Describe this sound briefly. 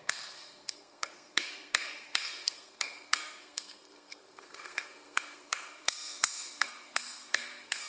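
Hand hammer striking a rounded-edge drift driven down inside a cylinder liner of a Perkins AD3.152 diesel engine block, working loose a liner that is coming out harder than usual.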